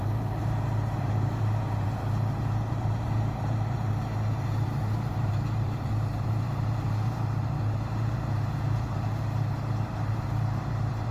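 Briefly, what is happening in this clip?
Bizon combine harvester's diesel engine and threshing machinery running steadily under load while it harvests grain: a continuous low drone with no breaks.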